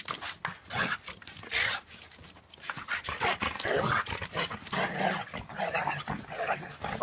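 A dog making short, irregular vocal sounds while playing, with a louder one near the end.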